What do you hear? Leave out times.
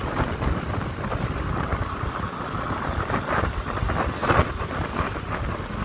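A motorcycle running steadily at cruising speed, with wind rushing over the microphone that swells louder in several short gusts.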